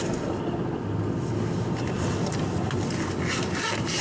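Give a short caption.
Car cabin noise while driving: a steady low engine and road hum, with a few scattered light clicks and knocks.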